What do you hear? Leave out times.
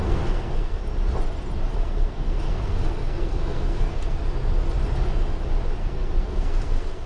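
Interior ride noise of a 2015 Gillig Advantage transit bus under way: a loud, steady low rumble of drivetrain and road.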